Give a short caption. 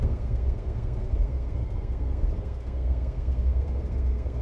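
Steady low rumble of a moving vehicle heard from inside the cabin: engine and tyre noise on the road.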